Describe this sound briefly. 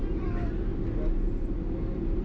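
Steady cabin noise inside a Boeing 747-400 taxiing after landing: the jet engines and cabin air make a constant low rumble with a steady hum. Faint passenger voices run underneath.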